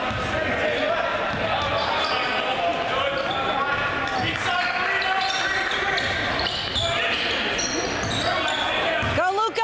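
A basketball bouncing on a hardwood gym court during play, under steady overlapping chatter and calls from spectators, echoing in a large gymnasium.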